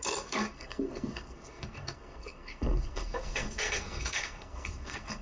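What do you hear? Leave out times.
Close-up eating sounds: chewing on rice and kimchi stew, broken by sharp clicks and clinks of wooden chopsticks and a spoon against a bowl and the stew pot.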